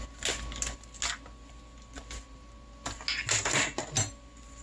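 Scattered light clicks and clatters of small tools and parts being handled on a workbench, with a quicker run of sharper clicks about three and a half to four seconds in.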